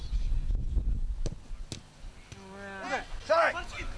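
Players shouting on a football pitch: one call held for a moment, then more short shouts in the second half. Before that, a low rumble of wind on the microphone and two sharp knocks about one and a half seconds in.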